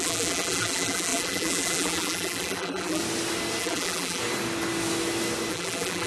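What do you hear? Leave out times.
Hoover backpack vacuum running steadily, a constant motor hum and rush of air as its floor tool is pushed over carpet.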